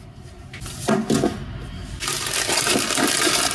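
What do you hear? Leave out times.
Things being put away by hand.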